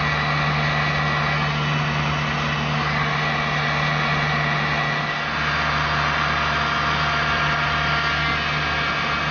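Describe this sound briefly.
Electric heat gun running steadily, its fan motor humming under a rush of hot air, used to heat water-soaked veneer so it softens and can be lifted.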